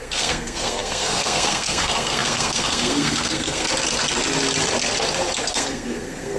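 Sliding glass patio door rolling along its track: a dense, rattling clatter that starts just under half a second in and stops about five and a half seconds in.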